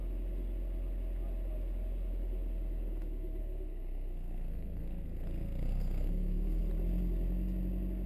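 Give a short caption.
Audi A4 B5 exhaust heard right at the tailpipe while the car is driven, a steady low drone whose pitch rises and falls several times with engine speed.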